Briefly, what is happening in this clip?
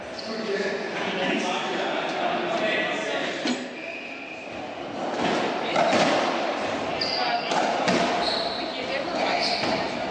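Indistinct talking among players, echoing in an enclosed racquetball court. A few sharp knocks of a racquetball bouncing or being hit cut through it.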